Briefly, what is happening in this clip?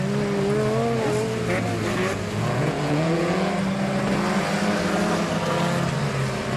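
Autocross race cars running on a dirt track, their engines repeatedly revving up and dropping back as they accelerate and lift off through the course.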